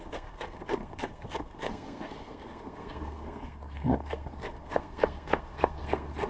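Kitchen knife chopping fresh wild garlic leaves on a bamboo cutting board: quick, regular knife taps on the board, about four to five a second, thinning briefly a little after two seconds in.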